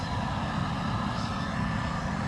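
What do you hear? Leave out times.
Hand-held propane torch burning steadily, a constant rushing flame noise, as it singes squirrel carcasses on a grill.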